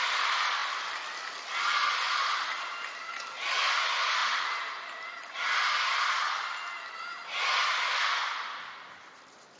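Arena crowd shouting in unison, a rhythmic cheer in five loud swells about two seconds apart that fades away near the end.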